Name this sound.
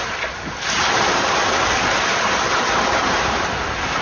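ocean waves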